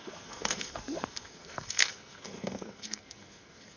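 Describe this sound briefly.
Water splashing and sloshing at the side of a small boat, with scattered knocks and clicks.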